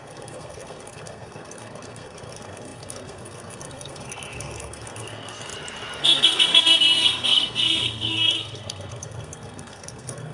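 A loud, high-pitched horn-like tone sounds for a couple of seconds a little after the middle, wavering in level, over a steady low hum.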